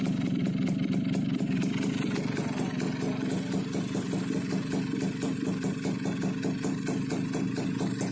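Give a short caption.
Kawasaki HD-III's air-cooled single-cylinder two-stroke engine, in standard bore, running steadily.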